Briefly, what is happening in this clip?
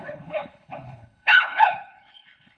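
Small fluffy dog barking in short, sharp barks, about six of them, some in quick pairs.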